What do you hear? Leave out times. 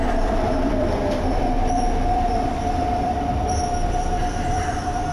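Yokohama Municipal Subway Blue Line train running and slowing into a station, heard from inside the car: a steady rumble of wheels and running gear, with a whine that falls in pitch as the train brakes.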